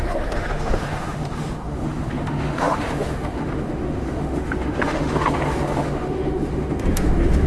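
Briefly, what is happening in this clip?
Wind rumbling on the microphone, low and steady.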